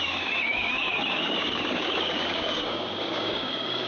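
Electric ride-on toy tractor's motor and gears whining steadily as it drives through a muddy puddle, with the wheels splashing and churning.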